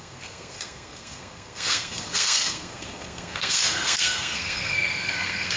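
Short rustling and scraping bursts of hands working a wire harness and its connectors loose from a Honda B18C5 engine. About four seconds in, a wavering siren-like wail starts and runs on.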